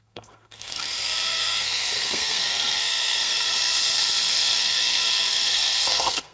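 Makita cordless drill with a small metal bit boring a screw hole through the boat's aluminum transom. The motor spins up about half a second in, runs with a steady high whine for about five seconds, and stops near the end.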